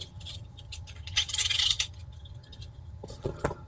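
Snap-off craft knife's blade being slid back into its handle: a quick run of ratcheting clicks about one and a half seconds in. Near the end come light knocks of tools and foam parts being handled on a cork board.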